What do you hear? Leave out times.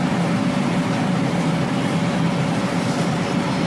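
Inside a moving Long Island Rail Road commuter train between stations: a steady rumble with a faint constant hum.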